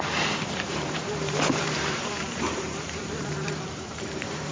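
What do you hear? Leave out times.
A flying insect buzzing close by: a low, steady hum that fades and returns several times as it moves about. A few short knocks come through.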